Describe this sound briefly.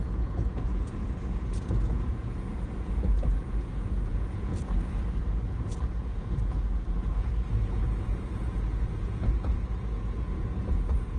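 Car driving: a steady low rumble of tyres on the road and engine.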